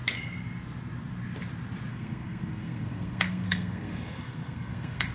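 Toe joints popping as a chiropractor pulls and adjusts the phalanges of a patient's toes: about five sharp cracks at uneven gaps, over a low steady room hum.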